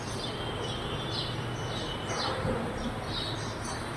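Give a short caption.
House sparrows chirping: many short, quick chirps that run on throughout, with now and then a few lower calls in groups of two or three from other birds.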